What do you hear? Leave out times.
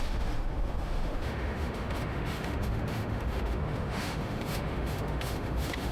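Rustling and small clicks of hands handling fishing tackle: a plastic rig winder being unwound and line fed onto a pole tip.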